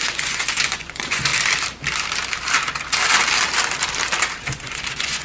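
Clear plastic protective film crinkling as it is handled and pulled back off a diamond painting canvas, a continuous crackle.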